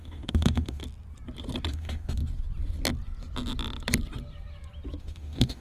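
Close handling noise on a quadcopter's front-mounted action camera: hands working on the drone and its straps make irregular clicks, taps and rustles.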